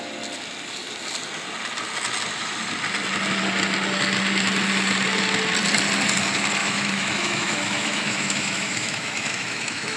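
N scale model train running past on the layout: a steady whirring rattle of motor and wheels on the track that swells to its loudest about halfway through as the locomotive passes close, then fades, with a low hum under it in the middle.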